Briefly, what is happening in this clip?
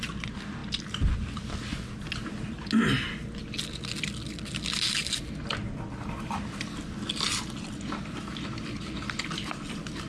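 A person eating cooked mullet up close.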